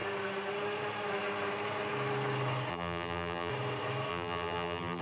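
Electric jug blender running steadily at speed, grinding sliced apples with water and sugar into juice.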